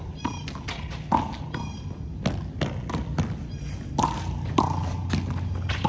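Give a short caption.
A handball rally.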